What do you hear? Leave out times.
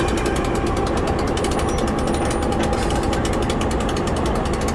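Diesel locomotive engine running at idle close by: a loud, steady, rapid mechanical clatter.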